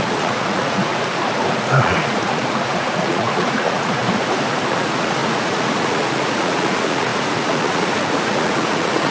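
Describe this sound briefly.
Mountain valley stream running steadily, an even rush of flowing water.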